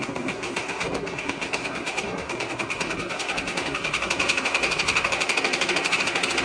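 Miniature railway passenger train running past on its track: a rapid, even clatter that grows louder about halfway through as it draws level.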